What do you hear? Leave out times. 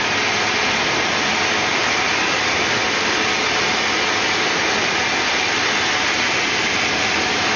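Steady engine and propeller drone of a Tecnam P92 Eaglet light aircraft in flight, heard from inside the cabin as an even, unchanging noise with faint steady tones.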